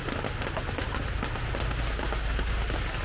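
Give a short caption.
Red-eared parrotfinch nestlings begging at the nest while an adult feeds them.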